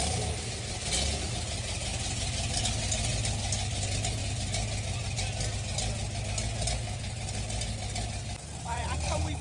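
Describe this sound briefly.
Engines of American show cars running at low speed as they drive slowly past one after another.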